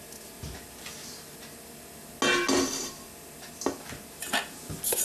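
Stainless steel bowls being set down and moved on a wooden table: one loud metallic clank with a short ring about two and a half seconds in, then a few lighter knocks and clinks.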